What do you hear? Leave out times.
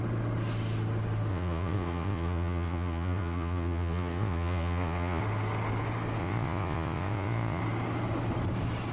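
Ural truck's engine running steadily while driving, heard from inside the cab as a constant low hum.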